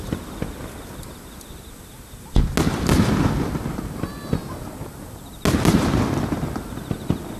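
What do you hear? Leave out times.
Aerial firework shells bursting.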